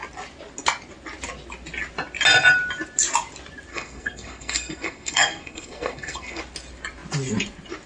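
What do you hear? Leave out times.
Close-up eating sounds: chewing.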